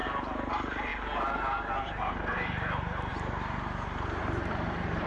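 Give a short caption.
Boeing AH-64D Apache attack helicopter flying a display, the rotor and twin turboshaft engines running loud and steady.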